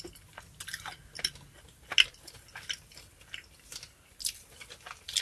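A person chewing a soft red slate pencil (baked edible clay) with faint, irregular crisp crunches.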